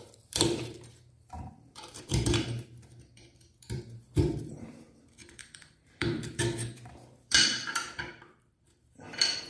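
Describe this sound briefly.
A metal knife scraping and clinking against the metal head of a meat grinder as ground lollipop is cleared out, in a dozen or so separate scrapes and clinks.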